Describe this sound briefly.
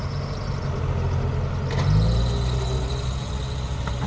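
Diesel engine of a CASE tandem-drum road roller running steadily as it works across loose soil, a loud low drone.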